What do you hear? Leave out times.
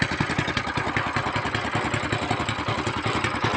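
Small petrol engine of a walk-behind power weeder running in place with a fast, even beat.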